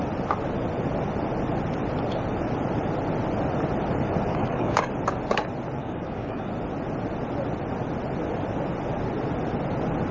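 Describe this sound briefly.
Steady rushing of water over a river weir, mixed with wind.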